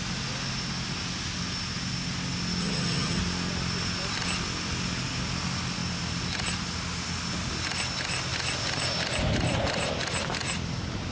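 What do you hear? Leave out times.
Wind rushing over the camera microphone during parachute canopy flight.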